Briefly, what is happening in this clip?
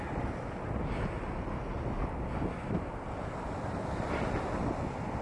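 Wind buffeting the microphone of a camera on a moving bicycle, a steady fluttering rush, with road traffic underneath.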